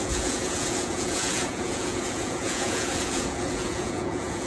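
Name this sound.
plastic bag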